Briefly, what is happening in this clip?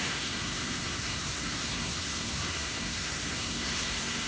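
A steady rushing hiss of air.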